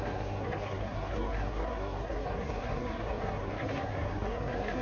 recorded aboard the Vancouver Harbour Patrol boat as part of MAC Artist-In-Residence program for CFRO Co-op Radio
BC, Canada, 8 June 2010, 14:20